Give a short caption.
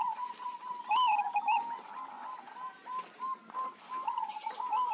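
Zebra doves (perkutut) cooing.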